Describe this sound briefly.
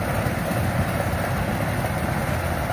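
Yanmar 82 rice combine harvester running steadily while it crawls through a muddy paddy and harvests: a constant low diesel engine note under dense, even machinery noise.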